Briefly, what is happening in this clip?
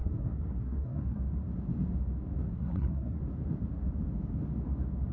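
Steady rumble of a moving suburban electric train, heard from inside the carriage, with a faint steady hum over it.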